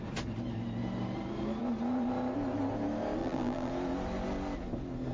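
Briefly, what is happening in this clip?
Touring race car's engine heard onboard at high revs, its pitch climbing under full throttle and dropping back at each gear change.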